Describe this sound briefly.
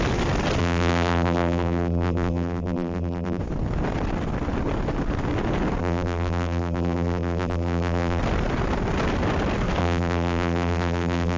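Caterham R300's four-cylinder Ford Duratec engine driven hard on track.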